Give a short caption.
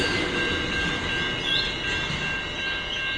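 Freight train wagons rolling past, wheels clacking over rail joints.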